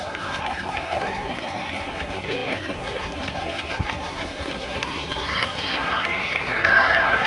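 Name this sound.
crowd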